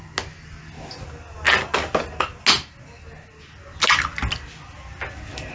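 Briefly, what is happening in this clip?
An egg being tapped and cracked open.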